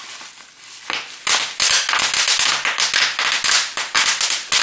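Bubble wrap squeezed and wrung in both hands, its bubbles popping. The sharp pops begin about a second in and quickly turn into a rapid, irregular string that runs until near the end.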